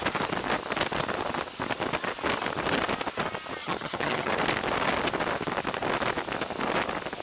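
Wind rushing and buffeting over the microphone from a moving train, loud and gusty, with the train's running rumble underneath.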